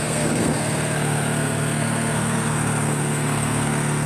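ATV engine running at a steady pitch while riding, heard close from the rider's seat.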